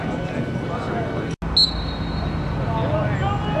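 Indistinct voices of players and a coach on a sports field, with a short, high whistle-like tone about two seconds in.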